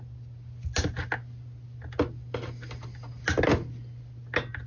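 Side cutters snipping through the blower's old fuel lines at the fuel tank: a series of short, sharp clicks and snaps, the loudest a pair about three and a half seconds in.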